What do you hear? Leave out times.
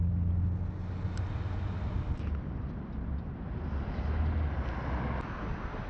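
City street traffic noise.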